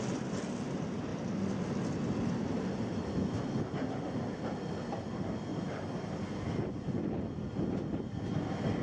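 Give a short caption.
Container flat wagons of an intermodal freight train passing close by at speed: a loud, steady rumble of wheels on the rails.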